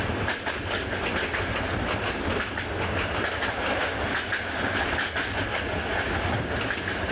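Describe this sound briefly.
Railway passenger coach running along the track: a steady rolling rumble with the wheels clicking over rail joints.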